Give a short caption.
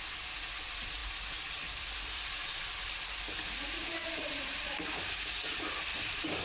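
Potatoes and freshly added brinjal slices frying in oil in an aluminium pot: a steady sizzle.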